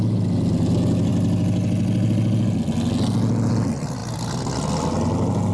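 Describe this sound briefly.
V8 engine and exhaust of a classic Dodge Charger with a supercharger through the bonnet, running as the car drives off slowly.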